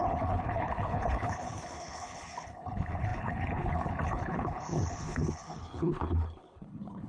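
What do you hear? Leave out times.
Scuba diver's regulator breathing heard underwater.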